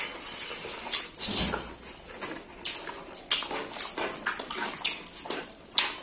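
Two people chewing with wet lip-smacking as they eat spicy chicken and rice by hand, in short irregular smacks several times a second.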